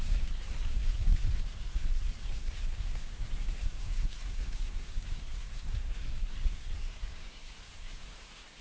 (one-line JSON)
{"title": "Portugal - Poplar leaves in the wind", "date": "2017-08-22 17:00:00", "description": "Poplar leaves in the wind", "latitude": "38.57", "longitude": "-8.12", "altitude": "331", "timezone": "Europe/Lisbon"}